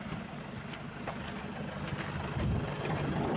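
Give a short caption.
A passenger van's engine running at low revs with a steady low hum while the van is maneuvered into position.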